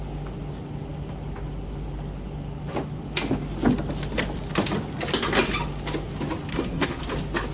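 Hurried footsteps and knocks on a ship's ladder and deck, a quick, irregular clatter starting about three seconds in, over a steady low hum.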